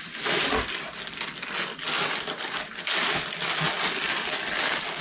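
Plastic wrapping crinkling and rustling in irregular handfuls as a toy is unwrapped by hand, loudest about three seconds in.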